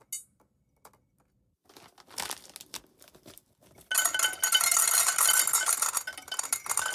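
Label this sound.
cat food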